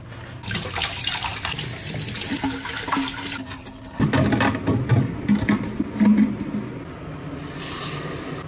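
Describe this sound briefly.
Kitchen tap running in several spells while a glass water bottle is rinsed under it, water splashing into the steel sink.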